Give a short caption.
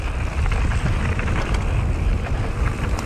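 Wind buffeting the camera microphone as a mountain bike rolls fast down a gravel trail, tyres crunching over the loose surface, with a few knocks from bumps.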